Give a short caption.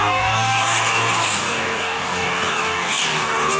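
Backpack brush cutter's small petrol engine running while cutting grass.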